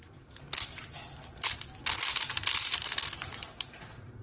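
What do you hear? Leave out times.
Plastic clicking and clacking of a stickerless 3x3 speed cube's layers being turned by hand: quick flurries of turns with single clicks and short pauses between.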